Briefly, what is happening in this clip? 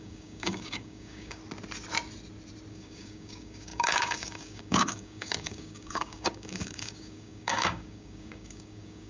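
Clicks and snaps of hard plastic makeup cases being handled and pried open: a compact and a lipstick tube.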